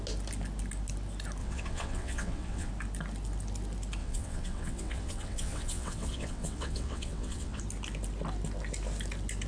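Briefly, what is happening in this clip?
A small dog eating from a bowl: faint, irregular chewing and smacking clicks, a few of them sharper than the rest.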